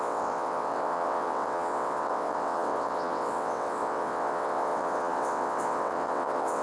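Steady outdoor background hiss with a few faint, short high chirps scattered through it.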